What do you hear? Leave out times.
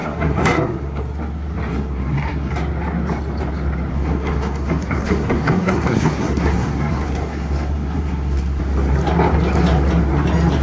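Dump truck's engine running steadily with a deep drone, with frequent rattles and clicks over it.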